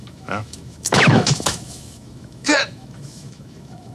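A dart fired from a cufflink with a short sharp shot about a second in, followed at once by a man's falling cry as it hits him. A second short vocal sound comes near three seconds in.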